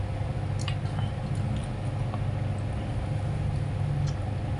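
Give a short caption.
Steady mechanical room hum, with a few faint light clicks and taps scattered through it.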